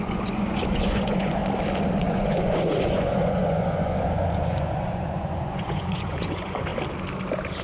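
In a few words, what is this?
water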